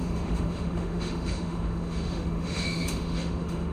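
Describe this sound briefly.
Inside a Scania Citywide LFA articulated city bus: loud road and drivetrain rumble with a high whine while it moves.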